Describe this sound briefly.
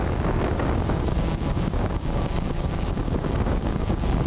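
DJI Phantom 2 quadcopter's four electric motors and propellers running steadily in flight, heard from the camera mounted on the drone, with wind buffeting the microphone. Loud and constant.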